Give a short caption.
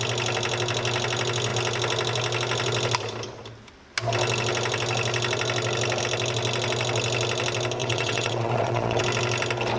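Bench drill press motor running steadily, spinning a roll crimper in its chuck while a plastic shotshell hull is roll crimped.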